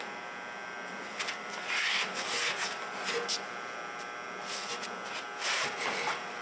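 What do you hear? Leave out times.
Sock-clad feet scuffing and stepping on a gritty, dusty floor.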